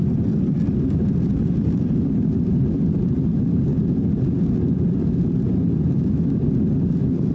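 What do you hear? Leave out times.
Boeing 737-800's CFM56-7B turbofan engines at takeoff thrust, heard inside the cabin as a steady low rumble through the takeoff roll and liftoff.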